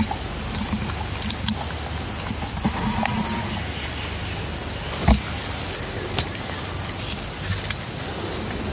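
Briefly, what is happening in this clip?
Steady insect chorus, a continuous high-pitched buzz, with scattered sharp clicks or snaps on top.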